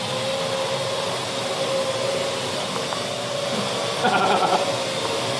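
Parrot AR.Drone quadcopter flying, its four rotors giving a steady whir with a steady humming whine. About four and a half seconds in, a short stuttering pitched sound of about six quick pulses cuts across it.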